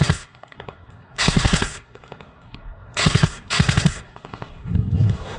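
G&G PCC9 airsoft electric gun firing four short full-auto bursts, two of them close together near the middle. Quick footsteps of someone running begin near the end.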